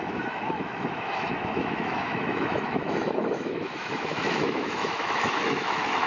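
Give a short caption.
Diesel-hauled passenger train passing: a steady rumble with the wheels clicking rapidly over the rail joints as the coaches roll by.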